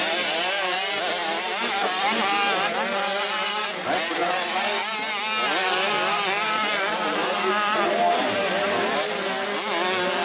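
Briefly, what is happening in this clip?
Several motocross dirt bikes racing, their engines revving hard and shifting, the pitch rising and falling continuously as they overlap.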